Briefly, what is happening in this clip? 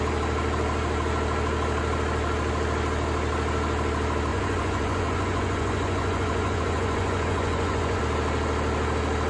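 2020 Paccar PX-9 inline-six diesel engine idling steadily.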